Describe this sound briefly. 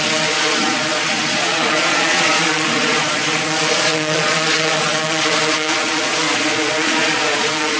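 DJI Inspire 1 quadcopter's four motors and propellers running steadily as it hovers and flies, a loud buzzing whine with several held tones over a dense rushing hiss.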